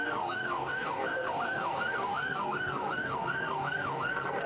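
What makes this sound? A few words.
police siren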